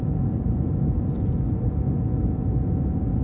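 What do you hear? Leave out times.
Cabin noise of an Airbus A319 airliner on its landing approach, heard from a window seat beside the wing and engine. It is a steady engine and airflow rumble with a steady humming tone running through it.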